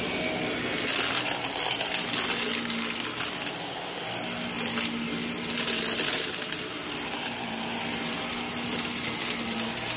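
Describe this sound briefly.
Upright vacuum cleaner running on carpet.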